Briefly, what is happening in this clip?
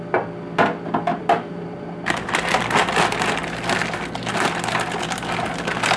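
Kitchen handling sounds over a low steady hum: a metal spatula and blocks of cream cheese knocking on a wooden cutting board and a glass dish.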